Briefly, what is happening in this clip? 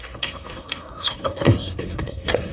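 Scattered light clicks and knocks from a wooden, wire-mesh poultry coop door and its latch being handled and swung open, with birds stepping out.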